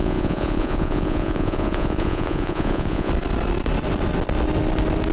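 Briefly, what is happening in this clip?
Triumph Trident 660 three-cylinder engine cruising at speed, its note drifting slowly up and down, under heavy wind rumble on the microphone.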